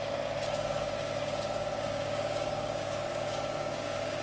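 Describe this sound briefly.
Diesel engine of a Fiat 55-90 tractor running steadily while it drives a small square baler through hay.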